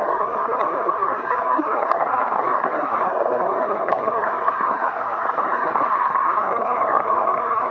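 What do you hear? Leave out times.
Muffled underwater water noise picked up by a waterproof compact camera held below the surface: a steady rushing hiss.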